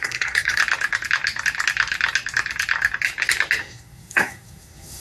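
Stir stick mixing thick heavy body carbon black acrylic paint with Floetrol in a clear plastic cup: a rapid run of small ticks and scrapes against the cup's sides. The stirring stops about four seconds in, followed by a single tap.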